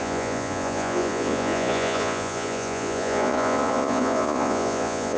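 A bovine mooing once, one held call of a little over a second about three seconds in, over a steady background hum.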